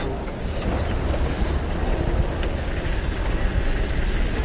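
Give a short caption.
Wind buffeting the GoPro's microphone on a moving e-bike.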